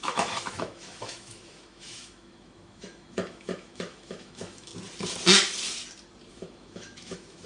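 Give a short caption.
A table knife cutting through a baked cake.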